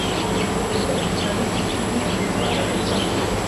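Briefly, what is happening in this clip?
Steady high-pitched drone of tropical forest insects, with short scattered chirps mixed in.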